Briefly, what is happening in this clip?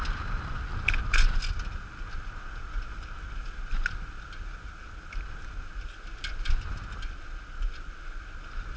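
Running noise of a dog-pulled cart rolling over wet beach sand, with wind rumbling on the microphone, a steady hum and scattered clicks and rattles from the rig.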